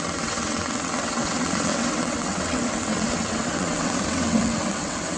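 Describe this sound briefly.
Diesel engines of hydraulic excavators (Doosan DX225LCA and Hyundai Robex 210LC) running steadily while loading dump trucks.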